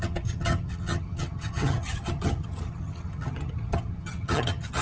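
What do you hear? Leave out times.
Grass Buster deck scraper scraping caked grass clippings off the underside of a riding mower deck around a blade spindle, in a long run of quick, irregular strokes.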